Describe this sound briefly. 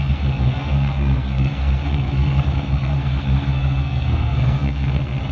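Brushless motors and propellers of a 450-size quadcopter running close to the camera on its frame: a steady, loud hum with a wavering high whine over it.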